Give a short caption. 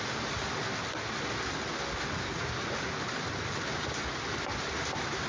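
Heavy rain falling steadily, with a knife slicing an onion against a wooden cutting board.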